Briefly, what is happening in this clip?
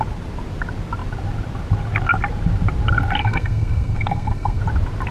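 Underwater sound of a spring-fed stream picked up through a GoPro's waterproof housing: a steady low water rumble with scattered faint clicks and ticks.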